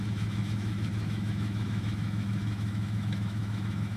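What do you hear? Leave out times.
New Holland TX36 combine harvester running steadily while cutting wheat.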